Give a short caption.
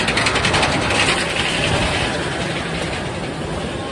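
A 56-inch circular sawmill headsaw and its log carriage running: steady machinery noise with a fast ticking in places.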